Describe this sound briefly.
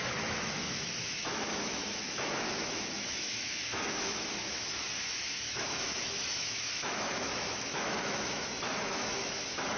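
5-tonne fully hydraulic closed-die forging hammer striking a red-hot workpiece in the die.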